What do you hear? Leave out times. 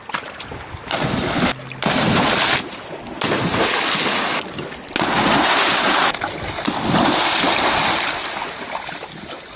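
A flat-coated retriever leaping into seawater.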